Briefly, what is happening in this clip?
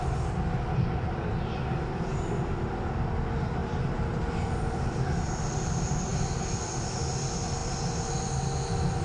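Berlin S-Bahn class 485 electric train heard from inside a passenger car while running: a steady, loud low rumble.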